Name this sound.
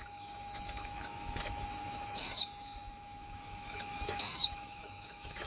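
white-eye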